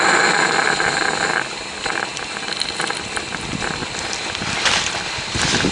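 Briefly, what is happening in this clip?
Gas-fired live-steam garden-railway locomotive hissing steadily as it steams up, its burner and steam escaping.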